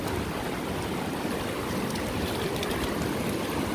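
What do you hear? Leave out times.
Floodwater rushing steadily.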